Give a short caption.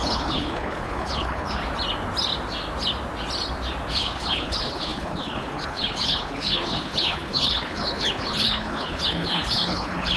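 Small birds chirping continuously.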